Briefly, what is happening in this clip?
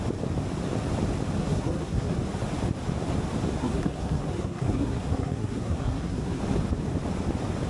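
Steady wind rush over the microphone mixed with the low road and tyre noise of a car driving at speed.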